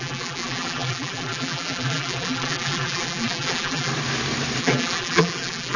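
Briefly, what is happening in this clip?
Squid, bell peppers and spring onions sizzling as they stir-fry in a nonstick pan, with a wooden spatula scraping and knocking against the pan now and then. A low steady hum runs underneath.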